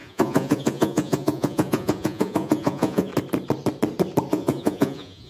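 A rapid, even run of sharp knocks, about seven a second, starting just under half a second in and stopping shortly before the end.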